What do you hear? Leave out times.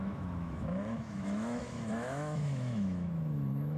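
BMW E30 rally car's engine revving hard, its pitch rising and falling over and over as the driver works up and down through the gears and lifts for corners.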